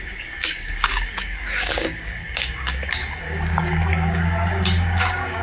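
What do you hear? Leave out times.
Close-up chewing of fried wood larvae and rice.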